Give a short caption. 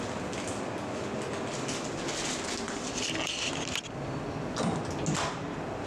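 A steady room hum with a handful of knocks and clicks as someone moves through an empty apartment's entrance.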